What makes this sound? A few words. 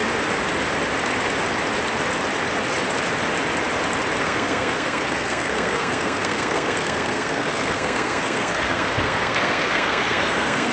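rain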